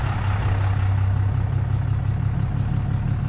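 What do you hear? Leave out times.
Steady low engine and road drone inside a moving vehicle's cabin.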